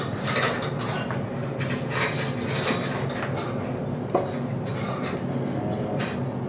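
Irregular scraping and clattering of hand work at a cow's tie-stall, with one sharp knock about four and a half seconds in, over a steady low hum.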